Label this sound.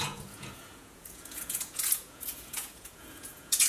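plastic film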